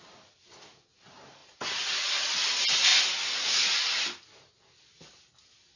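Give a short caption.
Steam iron letting out a burst of steam.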